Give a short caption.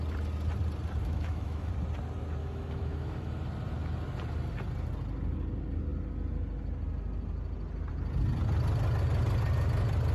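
Mitsubishi Canter's 4D33 four-cylinder diesel engine idling steadily.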